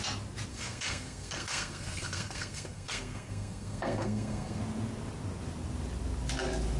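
A few separate knocks and clicks of wood and a corded drill being handled: a plywood straightedge laid on a board and the drill set in place against it.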